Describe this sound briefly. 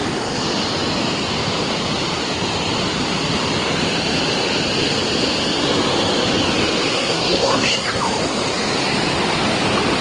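Steady, even rush of tumbling water.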